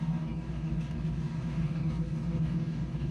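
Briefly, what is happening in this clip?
1967 Camaro SS's 350 small-block V8 idling steadily, heard first from the driver's seat.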